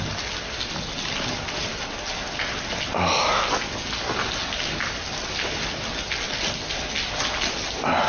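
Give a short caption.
Steady rain, with a few short, sharp sounds over it.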